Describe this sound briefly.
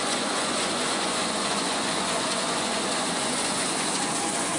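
Tractor-driven mobile rice mill running: the tractor engine and the hulling machinery make a steady, loud mechanical din with a low, regular pulsing underneath.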